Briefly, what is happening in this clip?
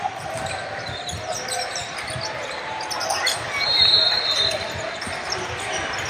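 Basketball bouncing on a hardwood gym floor during a game, with indistinct shouts of players and spectators in a large hall.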